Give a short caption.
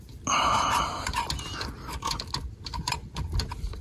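Hands working an old Honeywell zone damper actuator off its sheet-metal damper: scattered small clicks, taps and scrapes of metal and wire.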